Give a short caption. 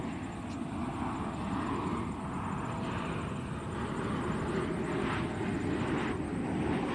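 Garuda Indonesia Boeing 737-800 on final approach, its CFM56-7B jet engines giving a steady rumble and hiss that grows gently louder as the aircraft nears.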